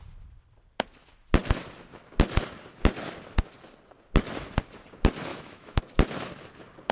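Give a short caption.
A 25-shot, half-inch-bore salute cake firing.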